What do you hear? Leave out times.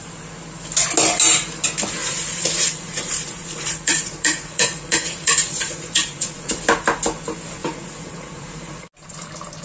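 A metal ladle clanks against a stainless steel stockpot.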